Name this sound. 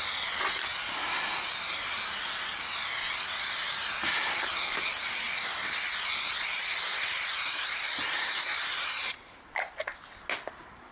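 aerosol spray can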